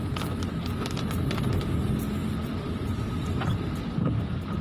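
Car driving on a wet road, heard from inside the cabin: a steady low rumble of engine and tyres with scattered light ticks.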